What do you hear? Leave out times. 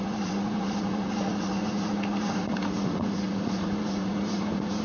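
A steady mechanical hum, as from a ventilation fan, with a handful of short, sharp metallic clicks and clinks scattered through.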